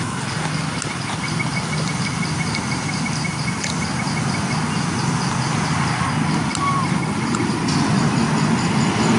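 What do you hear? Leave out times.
Outdoor ambience: a steady low rumble with faint, evenly repeating insect trills and a few sharp clicks scattered through it.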